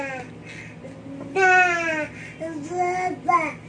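A one-year-old toddler singing out loud without words: long drawn-out notes that slide down in pitch, then a few shorter wavering notes near the end.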